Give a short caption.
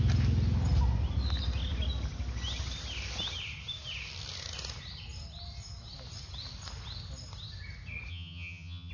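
Small birds singing.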